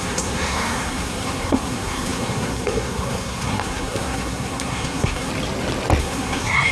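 Light rain on wet asphalt: a steady patter with a few sharper drip ticks scattered through it, and a short high chirp about six and a half seconds in.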